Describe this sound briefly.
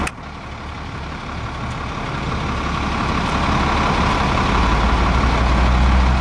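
City transit bus diesel engines running as buses pull in and out of stops.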